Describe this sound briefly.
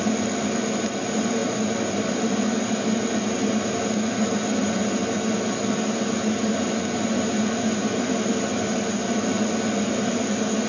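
MIG welder arc running steadily while tack-welding a ring onto a steel wheel bearing race: a loud, even hiss.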